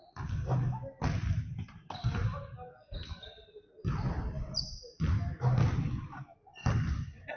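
Basketballs bouncing on a hardwood gym floor in a run of thuds less than a second apart, with short high-pitched sneaker squeaks, echoing in a large gym hall.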